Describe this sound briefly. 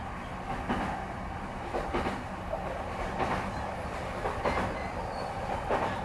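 Running sound inside a JR East E233-5000 series electric multiple unit's motor car (MoHa E232) at steady speed.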